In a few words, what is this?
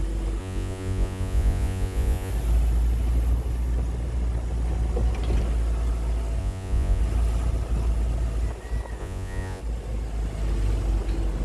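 engine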